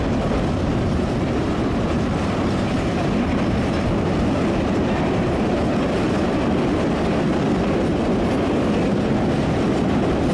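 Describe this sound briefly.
Freight train's wagons rolling past, their steel wheels running over the track in a loud, steady rumble.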